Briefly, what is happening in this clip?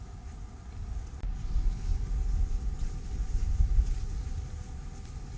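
Wind buffeting the microphone.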